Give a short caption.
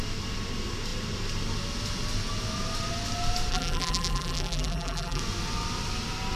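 Queensland Rail SMU220 electric multiple unit heard from inside the car.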